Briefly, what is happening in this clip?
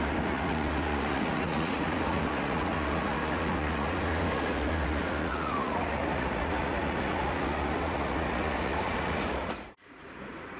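DB Cargo freight train passing close by, its wagons running over the rails with a loud, steady rumble.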